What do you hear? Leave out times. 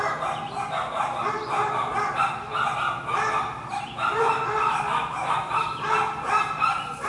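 Dogs barking and yipping over and over, with some whining.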